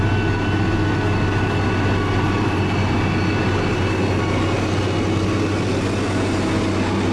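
Heavy diesel engine of a SANY motor grader running steadily as the machine spreads gravel with its blade, a constant low hum with no change in pitch.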